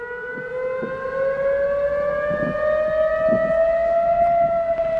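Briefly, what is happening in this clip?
Air-raid siren wailing.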